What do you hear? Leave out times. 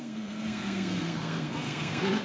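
Several autograss race cars racing on a dirt track, their engines revving hard and wavering in pitch as they slide through the bends.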